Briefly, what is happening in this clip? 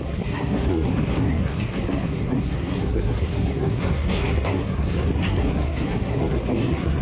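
Freight train wagons loaded with containers and steel rolling past close by: a steady rumble of steel wheels on the rails, with the clickety-clack of wheels over rail joints.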